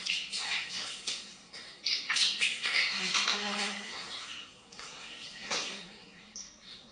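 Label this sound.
water splashing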